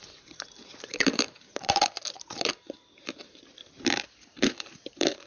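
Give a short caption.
Slate pencils being bitten and chewed close to the microphone: a string of sharp, irregular crunches of brittle slate, with short pauses between bites.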